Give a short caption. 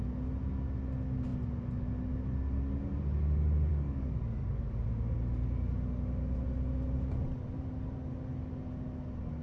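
Diesel engine of an ADL ALX400-bodied Trident double-decker bus with a Voith automatic gearbox, heard from the upper deck. The engine note rises and drops several times as the bus accelerates and changes up through the gears.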